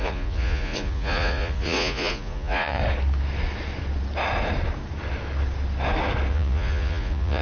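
Mountain biker breathing hard, a rushing breath about every second and a half, over the steady low rumble of the bike rolling on a gravel track, with a few sharp clicks and rattles from the bike.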